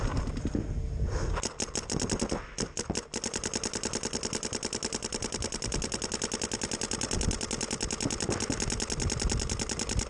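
Paintball marker firing rapid, evenly spaced shots at close range: a few short bursts starting about a second in, then a continuous stream of fire for the last eight seconds.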